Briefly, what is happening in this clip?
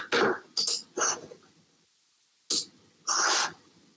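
A person coughing and clearing their throat: about ten short, harsh bursts in three groups.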